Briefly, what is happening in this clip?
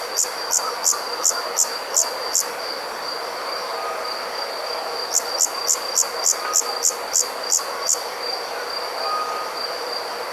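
Night insects calling.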